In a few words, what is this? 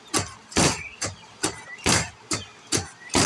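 knocking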